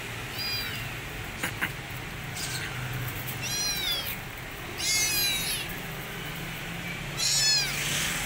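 A kitten meowing: about five high-pitched, falling calls a second or so apart, the one a little past halfway the longest.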